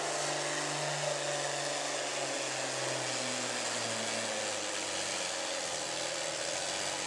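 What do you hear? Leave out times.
A John Deere farm stock tractor's diesel engine running hard under load while pulling the weight sled. The engine note holds steady.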